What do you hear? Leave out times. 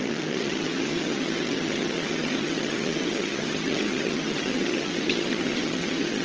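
Steady hiss of a trail camera's recording noise.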